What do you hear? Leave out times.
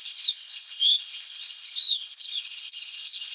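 Male chestnut seedeater singing.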